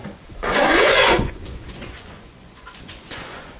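Metal bench plane taking a heavy cut along a board: one long shaving stroke about half a second in, the deeper sound of a thick shaving.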